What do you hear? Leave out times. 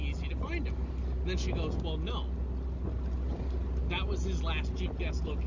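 Jeep engine running with a steady low drone heard inside the cab.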